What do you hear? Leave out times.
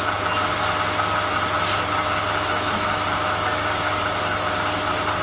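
Dynamic balancing machine spinning a Ducati M900 crankshaft and flywheel to measure its balance.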